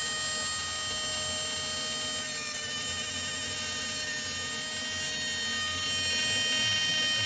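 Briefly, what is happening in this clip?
Small corded rotary tool with a cut-off disc spinning at high speed, a steady high-pitched whine.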